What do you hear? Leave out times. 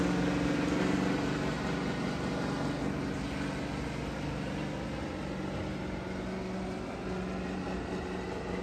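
Semi truck's diesel engine running hard under load as it drags a weight-transfer sled in a truck pull.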